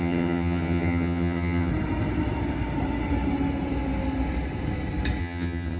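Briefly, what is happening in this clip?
Brightline passenger train, a Siemens Charger diesel-electric locomotive with its coaches, passing at a grade crossing.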